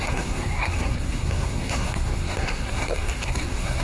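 Irregular crackles and clicks from the foam model airplane and its onboard camera being handled on the ground, over a steady low rumble of wind on the camera's microphone. The propeller is stopped and the motor is not running.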